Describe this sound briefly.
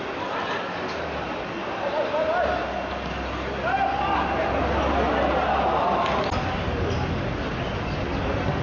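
Amateur footballers shouting and calling to each other, with the ball being kicked and bouncing on a hard court.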